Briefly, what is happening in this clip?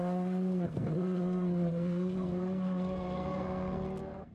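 Rally2 cars with turbocharged four-cylinder engines driven flat out on a loose gravel stage, one car after another. The engine notes are held high with quick wavering lifts and gear changes, and gravel crunches and sprays under the tyres.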